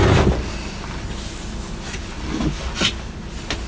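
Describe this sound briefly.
Small metal parts and hand tools clicking and clattering as a washer and C-clip are refitted on the clutch end of a Makita top-handle chainsaw.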